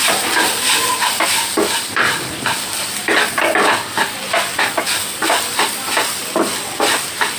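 A wooden spatula scraping and tapping against a metal kadai while stirring grated coconut cooking with milk and sugar, in irregular strokes about two or three a second. The mixture is being stirred continuously to cook it down into a mawa-like mass.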